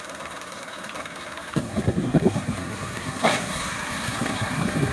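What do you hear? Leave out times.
Sonalika DI 47 RX tractor's diesel engine running steadily.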